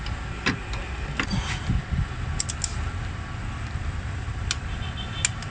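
Scattered sharp metallic clicks from a torque wrench tightening the thermostat housing bolts on a Honda K24A engine to their 10 N·m spec, with a small cluster of clicks about two and a half seconds in. A low steady hum runs underneath.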